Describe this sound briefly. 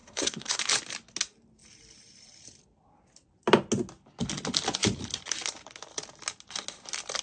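Clear plastic packaging bags crinkling and rustling in irregular bursts as bagged fidget spinners are picked up and handled.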